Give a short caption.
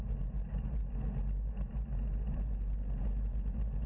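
Steady wind and road rumble on a handlebar-mounted camera of a bicycle riding beside a dual carriageway, mixed with cars passing in the next lanes.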